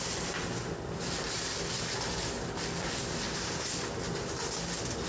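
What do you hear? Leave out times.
Rustling and crinkling of a plastic shampoo cape being unfolded, swung around the shoulders and fastened at the neck, in irregular bursts of handling.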